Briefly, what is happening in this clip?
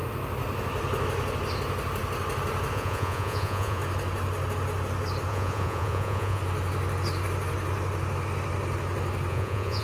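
Alsthom diesel-electric locomotive 4101 running light, its diesel engine giving a steady low drone as it moves away along the tracks.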